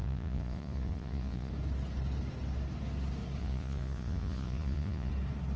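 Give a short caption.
Kubota DC-70X combine harvester's diesel engine running steadily under work.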